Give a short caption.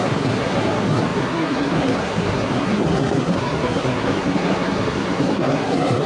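Heavy surf breaking over and around a rock-and-timber jetty and washing up the beach: a continuous, loud rush of crashing waves and swirling water.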